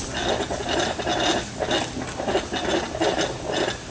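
Flagpole halyard rope running through the pulley as it is pulled hand over hand, giving a rhythmic scratching, squeaking rasp about two to three strokes a second.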